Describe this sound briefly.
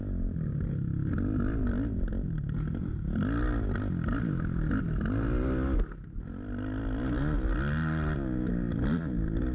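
Race ATV engine heard from on board, revving hard and falling back over and over as the rider works the throttle along a rough dirt trail, with clattering from the machine over the bumps.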